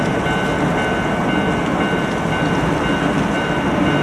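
Electric train running across a steel girder railway bridge: a steady rumble of the wheels on the bridge with a few faint steady high whining tones over it, growing slightly louder as it draws nearer.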